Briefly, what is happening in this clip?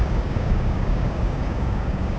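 Wind rumbling on the microphone: a steady noise with no distinct events.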